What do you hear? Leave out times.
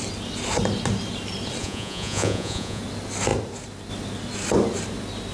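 A kitchen knife cutting through food and knocking on a cutting board.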